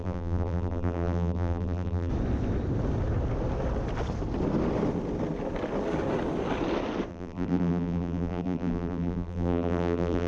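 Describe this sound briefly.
Snowboard sliding and carving over snow, with wind rushing over the microphone at riding speed and swelling through the turns.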